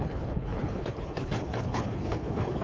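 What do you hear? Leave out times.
A 12¼-inch gauge miniature steam train running along, heard from on board: a steady rumble of wheels on track, with frequent sharp clicks over the rail joints.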